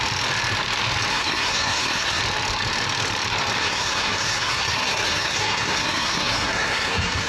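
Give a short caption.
Steady rush of wind noise on a camera moving at cycling speed with a track bike.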